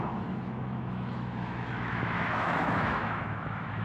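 Road and wind noise of a car driving at speed, with a steady low engine hum underneath; the rushing noise swells and fades about two to three seconds in.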